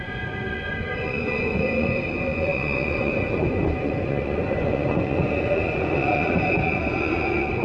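NS electric multiple-unit passenger train passing over the level crossing: a motor whine that rises in pitch, a high squeal from the wheels, and sharp clacks as the wheels cross the rail joints near the middle. The crossing's warning bells ring steadily throughout.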